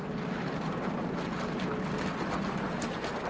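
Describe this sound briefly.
Steady, even background noise with no distinct events: the hiss and low hum of an old film soundtrack's room ambience.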